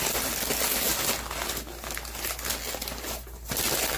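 Paper packaging crinkling and rustling in irregular bursts as a shipping box of clothes is unpacked.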